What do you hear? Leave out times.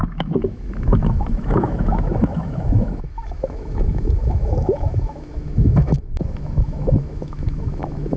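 Muffled underwater sound of an action camera held below the surface while snorkelling: a low rumble of moving water with irregular bubbly clicks and knocks.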